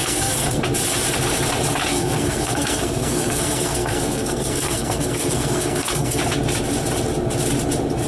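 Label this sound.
aluminium foil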